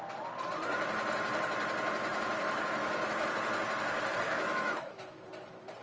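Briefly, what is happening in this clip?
Electric sewing machine stitching a seam in two runs.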